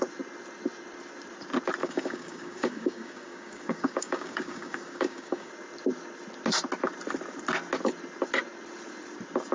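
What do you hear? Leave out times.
Irregular light clicks and taps, dozens of them, over a faint steady hum: small tools and phone parts being handled during the screen and frame repair.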